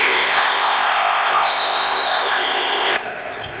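Arena crowd cheering loudly for a made three-pointer, with a shout or two rising above it. The cheer cuts off suddenly about three seconds in, leaving quieter arena noise.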